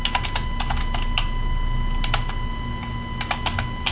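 Typing on a computer keyboard: an irregular run of key clicks as a word is typed, thinning out near the end.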